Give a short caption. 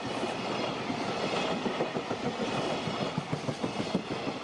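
A long JR Freight container train's flatcars rolling past close by, wheels clattering steadily over the rail joints.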